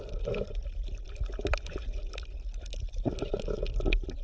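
Water bubbling and gurgling, with a steady low rumble and scattered crackles, as heard in an underwater recording.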